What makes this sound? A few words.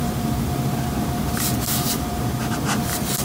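pen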